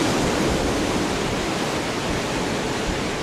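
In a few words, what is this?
birds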